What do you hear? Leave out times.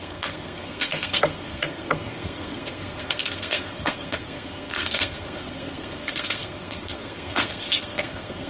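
Fresh leafy greens being picked and snapped off their stems by hand: irregular crisp snaps and clicks, with short rustles of the leaves.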